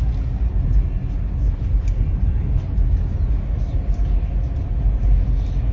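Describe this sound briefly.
Road noise of a car driving on slushy roads, heard from inside the cabin: a steady low rumble of engine and tyres.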